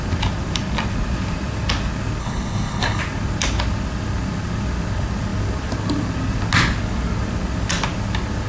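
Scattered computer keyboard keystrokes, about ten separate clicks at irregular intervals, the loudest a sharp click about seven seconds in. A steady low hum runs underneath.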